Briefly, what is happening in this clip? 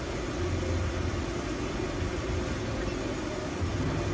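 Steady whir and hum of running machinery, with a low drone that swells and fades several times.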